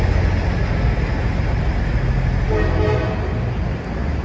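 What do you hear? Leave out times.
Semi-truck diesel engines running as the rigs drive past, with short air-horn blasts.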